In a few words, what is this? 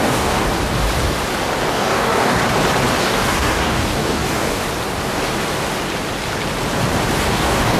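sea waves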